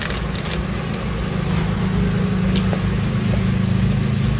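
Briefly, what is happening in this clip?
Wood fire in a chulha under a cooking pot, with a low steady rumble and scattered sharp crackles and pops.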